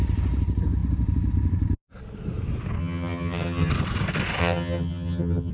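Adventure motorcycle engine running steadily while riding along a dirt track, with wind rushing over the microphone. The sound cuts out for an instant about one and a half seconds in. It picks up again, and a rushing hiss swells and fades near the middle.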